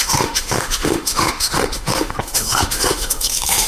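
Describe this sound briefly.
Thin ice being bitten and chewed close to the microphone: a rapid, continuous crackle of crunching ice, with pieces also snapped between the fingers.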